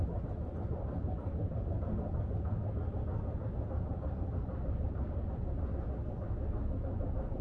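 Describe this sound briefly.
Metro train running, a steady loud rumble with no break.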